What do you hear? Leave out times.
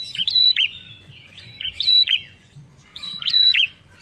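Prenjak songbird singing steadily.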